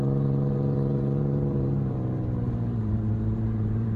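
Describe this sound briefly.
Ford Explorer Sport Trac with a Magnaflow exhaust droning steadily at highway cruise, heard from inside a car following close behind.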